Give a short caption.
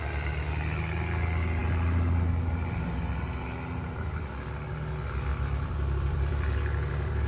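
Heavy Hino dump truck's diesel engine running under load and revving.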